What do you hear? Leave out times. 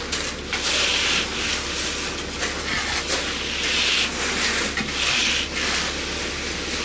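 Hand tools scraping and swishing through wet concrete in irregular strokes, over a steady machine hum.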